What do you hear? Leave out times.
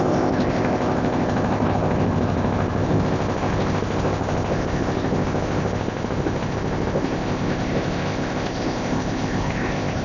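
Helicopter running at close range.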